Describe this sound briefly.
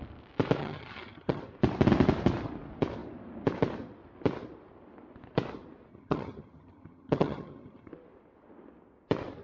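Aerial fireworks display: a long run of sharp bangs from bursting shells and cake batteries, several close together at times, with crackling between the bangs.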